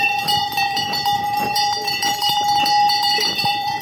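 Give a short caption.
A metal cowbell on a grazing cow's collar rings steadily as the cow moves its head to crop grass, holding the same few bell tones.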